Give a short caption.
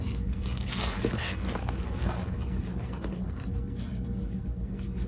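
Hands crumbling and crushing blocks of reformed gym chalk into powder.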